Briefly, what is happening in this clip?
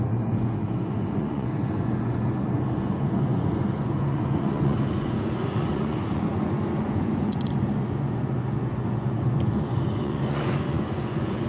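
Porsche Cayman GT4's flat-six engine, heard from inside the cabin, cruising at steady, easy revs over tyre and road noise.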